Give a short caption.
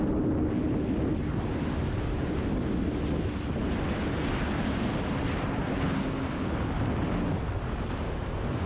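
Honda 160 motorcycle's single-cylinder engine running flat out in fifth gear at about 142 km/h, up against the rev limiter, under heavy wind noise on the camera microphone.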